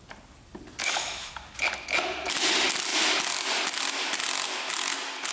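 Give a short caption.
Cordless impact wrench hammering as it spins the clutch lock nut off a Honda Z50's 50cc engine through a special slotted tool.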